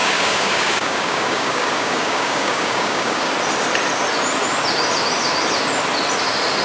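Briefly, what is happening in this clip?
Steady rush of a mountain stream cascading over rocks.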